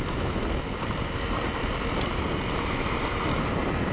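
Dual-sport motorcycle riding along a gravel road: the engine running steadily under heavy wind rush on the microphone.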